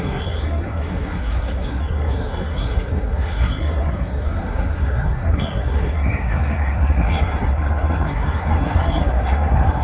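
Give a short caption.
Small birds chirping here and there over a steady low rumble of outdoor background noise.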